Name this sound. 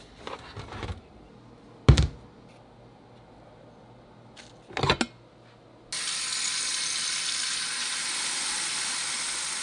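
water tap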